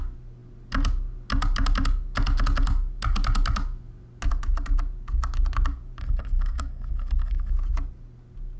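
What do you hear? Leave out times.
Skyloong AK84S 75% hot-swap mechanical keyboard with Chocolate Silver switches and stock GK1 PBT keycaps, keys pressed one at a time.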